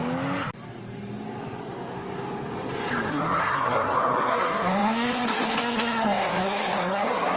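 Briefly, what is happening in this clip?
Drift cars sliding sideways, engines revving up and down with tyres squealing.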